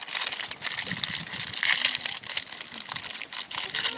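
Plastic snack packet crinkling and crackling as it is handled, a dense, irregular run of crackles.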